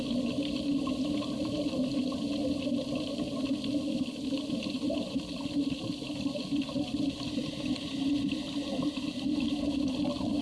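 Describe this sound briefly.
Steady underwater water noise picked up by a submerged camera, a dense low rush with scattered small clicks.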